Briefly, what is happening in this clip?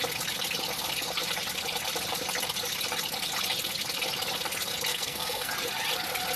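Steady sound of running water, an even rush and splash that does not change.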